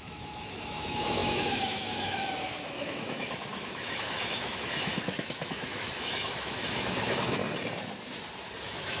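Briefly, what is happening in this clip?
Express train hauled by a WAG-9HC and WAP-7 electric locomotive pair passing close by at speed.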